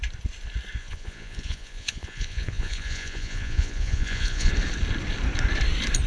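Wind buffeting a helmet-mounted camera's microphone as a BMX bike rolls down a dirt track, with a low tyre rumble and a few sharp clicks; the noise grows louder as the bike picks up speed.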